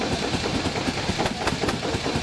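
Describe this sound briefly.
Old Deutz stationary engine running steadily, its flywheel turning, with a rapid, even clatter.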